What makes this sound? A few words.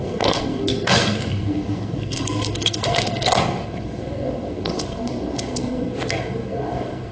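toy car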